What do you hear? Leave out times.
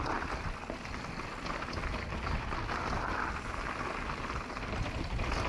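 Wind rushing over the microphone of a downhill mountain bike on a fast trail descent, with tyres running over dirt and gravel and the bike clattering over bumps in many short rattles.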